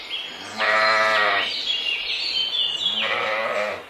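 A sheep bleating twice, each bleat under a second long and about two seconds apart.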